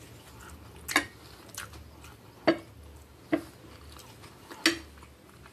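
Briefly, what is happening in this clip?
Close-miked eating mouth sounds: a handful of sharp, separate smacks and clicks of lips and tongue while chewing.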